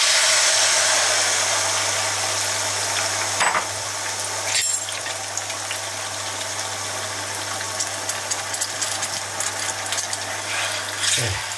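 Piquillo pepper strips dropped into hot olive oil with fried garlic in a frying pan: a sudden loud sizzle that slowly dies down, with a couple of light knocks about three and a half and five seconds in.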